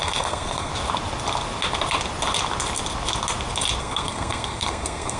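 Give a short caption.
Small clear plastic parts bag crinkling in the hands while a crimp-connector sleeve is picked out of it: a run of light, irregular clicks and crackles.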